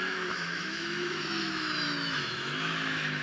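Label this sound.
motorcycle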